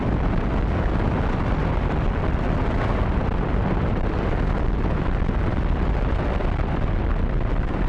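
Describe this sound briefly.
J-2X liquid-hydrogen/liquid-oxygen rocket engine firing steadily mid-burn in a full-duration static test: a continuous, deep, noisy rumble that holds an even level throughout.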